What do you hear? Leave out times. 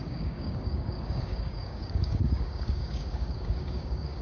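Horses grazing, tearing and chewing grass with scattered short clicks, over a steady high insect trill.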